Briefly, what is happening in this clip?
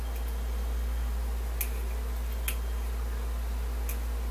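Steady low hum.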